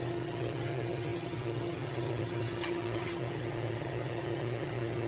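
A steady mechanical hum throughout: a low drone with a steady higher tone over it, and two faint clicks about halfway through.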